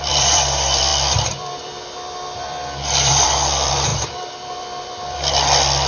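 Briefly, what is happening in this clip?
A small handheld DC-motor drill drilling holes in a copper-clad circuit board, one hole after another.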